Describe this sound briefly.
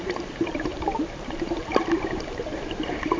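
Muffled underwater sound heard through a camera's waterproof housing: many scattered sharp clicks and crackles over a low steady hum.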